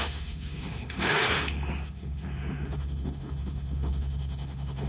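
Pencil shading on sketchbook paper: graphite rubbing in faint, steady scratchy strokes. Near the start come two brief louder swishes of a paper sheet being slid across the desk.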